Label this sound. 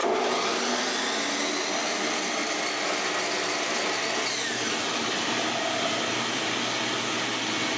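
miter saw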